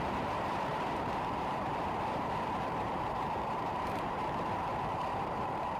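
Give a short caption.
Steady rushing wind noise on a road bike's handlebar camera during a fast descent, with tyre roar on the tarmac.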